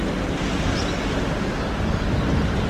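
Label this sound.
tram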